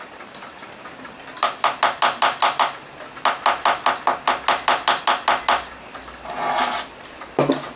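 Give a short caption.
Small plastic ball-pen tube being handled while it is packed with baking powder and closed: a few light clicks.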